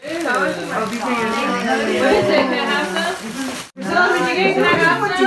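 Several people talking over one another in a room, a mix of overlapping voices, cut off sharply and briefly twice, about a third of half a second in and about three and a half seconds in.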